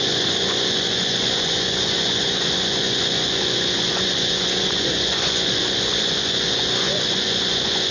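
Steady high-pitched insect drone with a low hum beneath it and a few faint ticks.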